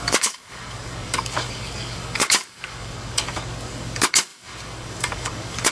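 A nail gun firing four times into a 2x4 board, about one shot every two seconds, each a sharp double crack, with fainter clicks as it is repositioned between shots.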